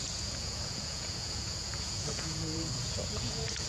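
Steady high-pitched drone of forest insects, over a low rumble.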